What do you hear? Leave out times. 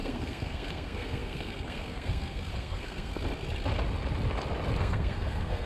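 Mountain bike tyres rolling steadily over a dirt trail, with a constant low rumble and scattered small clicks and rattles from the bike.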